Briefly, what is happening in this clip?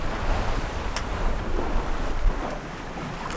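Wind buffeting the microphone over the rush of water along a sailboat's hull as it sails at speed, with a few faint clicks.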